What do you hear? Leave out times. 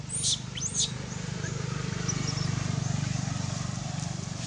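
Baby long-tailed macaque giving rapid, high-pitched squeals and squeaks over and over, the distress calls of an infant wanting to nurse.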